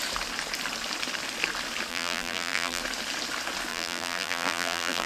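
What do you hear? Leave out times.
Fish pieces frying in hot oil in a metal wok over a wood fire: a dense, crackling sizzle.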